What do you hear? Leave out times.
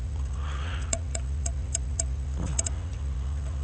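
Computer keyboard keys clicking as an IP address is typed.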